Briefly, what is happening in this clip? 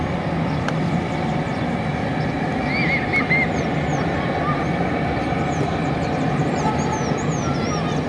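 Distant airplane engines running steadily while the aircraft taxis, a constant low rumble with hiss.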